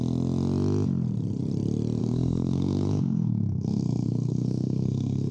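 Motorcycle engine running under way, its revs dipping and then climbing again twice: about a second in, and again just past three seconds.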